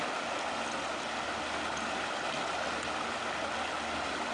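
Gallatin River running fast over a rocky riffle: a steady rushing of water.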